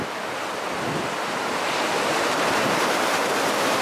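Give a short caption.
Waist-high typhoon swell breaking on the beach, a continuous rushing wash of surf.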